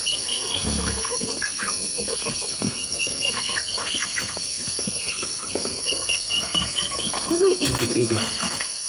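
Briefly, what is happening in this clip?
Chickens clucking and chicks peeping.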